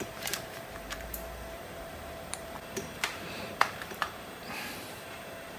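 About a dozen small, irregular clicks and taps of hard plastic parts being handled, faint over quiet room tone.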